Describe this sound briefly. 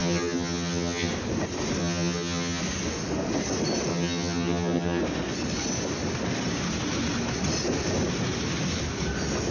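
Freight cars rolling past close by: a steady rumble of steel wheels on rail, with a thin, high wheel squeal over it.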